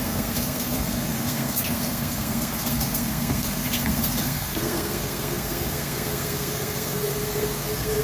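Sliced garlic frying in hot oil in a pan: a steady bubbling sizzle with scattered small crackles. A steady low hum runs underneath and steps up in pitch about halfway through.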